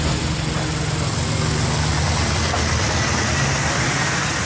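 Airliner cabin noise in flight: a steady low engine drone under an even rushing hiss.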